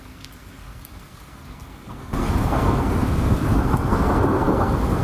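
Rain falling steadily, then a little over one and a half seconds in, a sudden loud rumble of thunder breaks in and keeps rolling under the rain.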